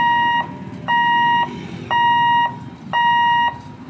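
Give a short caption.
Level crossing boom barrier's electric warning hooter beeping.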